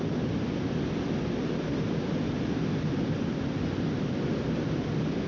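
Steady rush of river water from rapids running into a pool, an even noise without let-up.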